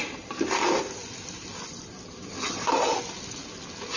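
Flat metal spatula stirring and scraping thick, ghee-rich broken-wheat lapsi around a metal pan: about four scraping strokes with sharp clinks against the pan, and the ghee frying quietly in between.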